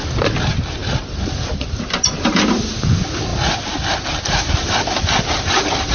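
Shrub branches being worked by hand: an irregular rustling of brush with scattered sharp cracks and snaps of wood.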